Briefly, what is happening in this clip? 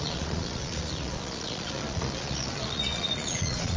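Small birds chirping repeatedly in short, quick notes over a low, gusting rumble of wind on the microphone.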